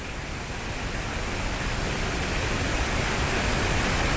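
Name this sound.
wind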